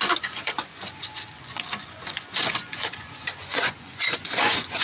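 Ratchet wrench clicking and metal clinking as the bolts of a car radiator's fan shroud are loosened, with a sharper knock about four seconds in.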